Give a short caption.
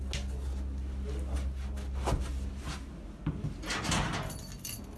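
Footsteps and scattered knocks over a steady low hum.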